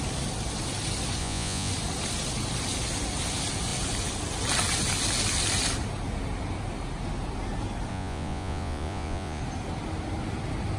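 Floor-level plaza fountain jets splashing onto wet paving as a steady hiss of water. The hiss swells about five seconds in, then cuts off suddenly about a second later as the jets shut down, leaving a low steady background rumble.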